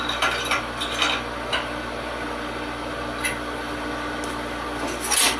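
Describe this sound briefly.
Light metallic clinks and taps in scattered clusters, from tools and hands working an aluminum jointer bed extension as it is leveled to the machine's table with set screws. A steady low hum runs underneath.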